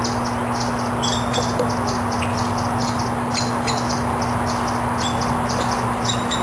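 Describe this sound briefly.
Virginia rail family calling from cover: a steady run of short, high peeps and ticks, many in quick succession, over a steady low hum.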